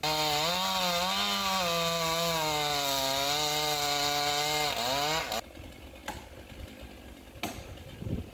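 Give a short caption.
Chainsaw cutting eucalyptus at high revs, its pitch dipping and recovering as the chain loads in the cut.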